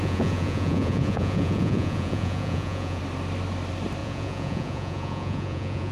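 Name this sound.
backhoe loader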